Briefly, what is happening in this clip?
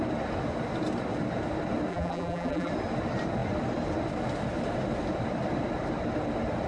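Steady rumble and rush of an airliner cabin in flight, from the jet engines and airflow, heard inside the cabin. A faint high whine runs through it.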